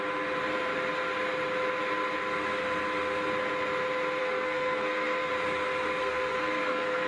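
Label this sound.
lathe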